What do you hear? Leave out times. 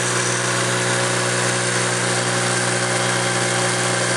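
Bench rig of a 12-volt DC electric motor directly driving an automotive alternator, running steadily with a mechanical hum and hiss; the alternator's excite wire is removed, so it is spinning without charging the battery.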